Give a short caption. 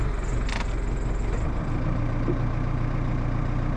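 Telehandler's diesel engine running steadily.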